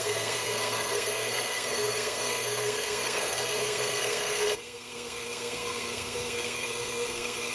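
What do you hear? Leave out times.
Horizontal metal-cutting band saw running, its blade cutting through a steel coilover threaded body tube clamped in its vise: a steady grinding hiss.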